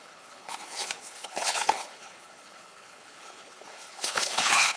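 Hands turning a small cardboard box, its sides rubbing and scraping against the fingers in two short bouts: about a second in, and again near the end.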